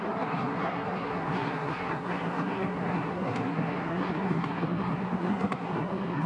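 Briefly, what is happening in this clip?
Small electric ride-on train rolling on its track: a steady running and rumbling noise with scattered faint clicks, heard amid shopping-centre background noise.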